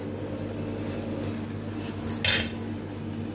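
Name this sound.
spatula and pan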